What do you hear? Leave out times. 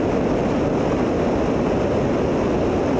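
Tecnam P92 light aircraft's engine and propeller running steadily, an even noise with no change in level or pitch.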